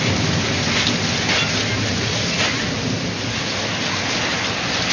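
Heavy storm rain pouring onto a wet concrete courtyard and leafy trees: a steady, dense hiss over a continuous low rumble.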